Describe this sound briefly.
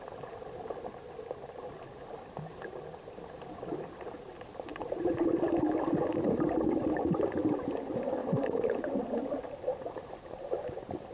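Muffled underwater water noise heard through an action camera's waterproof housing: faint bubbling and gurgling with scattered small clicks.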